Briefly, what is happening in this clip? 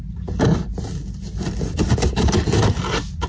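Cardboard Funko Pop box being handled and opened by hand: scattered rustles, scrapes and small taps.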